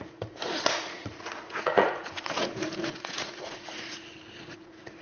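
Shrink-wrap plastic being cut and torn off a sealed cardboard card box: a run of crackling and crinkling with sharp clicks, loudest about two seconds in and dying down near the end.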